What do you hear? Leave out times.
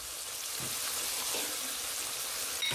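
Frozen mixed vegetables (carrots, peas and sweetcorn) sizzling steadily in hot oil in a pan.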